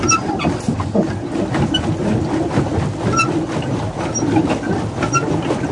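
Steady low rumble of a boat moving on a lake, with a short high squeak repeating about once a second.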